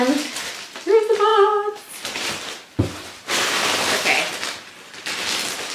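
Packaging handled while unboxing: a sharp knock about halfway, then a couple of seconds of crinkly rustling from the paper and plastic wrapping.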